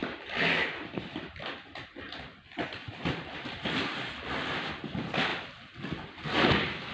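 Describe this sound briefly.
Plastic wrap and packing tape crinkling and rustling as a long cardboard box is unwrapped by hand, in irregular noisy bursts, with the cardboard shifting and scraping.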